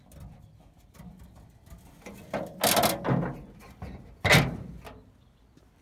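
The steel hood of a 1949 Dodge pickup being lowered, with knocks and scraping handling noise, then shut with one loud bang about four seconds in.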